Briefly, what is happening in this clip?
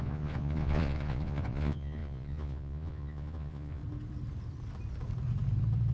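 A trailer carrying a kayak, towed behind a pickup truck: a steady low road rumble with a stretch of rattling and clattering from the trailer and the gear on it.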